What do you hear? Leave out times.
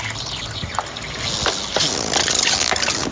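Objects crackling and crunching as a car's tyres roll over and crush them, in several short clips: scattered sharp cracks and pops.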